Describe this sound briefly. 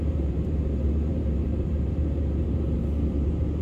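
Steady, loud cabin noise of an Airbus A320-family jet airliner climbing after take-off: a low rumble of engines and airflow with a faint hum running through it.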